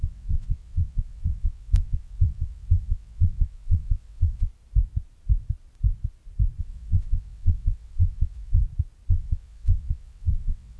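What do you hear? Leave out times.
Human heartbeat, fast, as an even run of low thuds.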